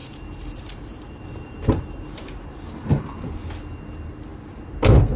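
Someone climbs into a small hatchback car: two short knocks, then the driver's door shut with a solid thump about five seconds in.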